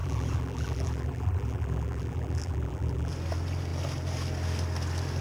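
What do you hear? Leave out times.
Yamaha 190 FSH jet boat's engine idling with a steady low hum.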